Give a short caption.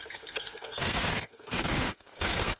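Old subfloor being pried up with pry bars.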